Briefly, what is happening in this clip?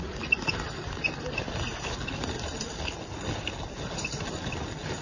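Footsteps of people walking on a loose gravel path: an uneven run of crunching steps.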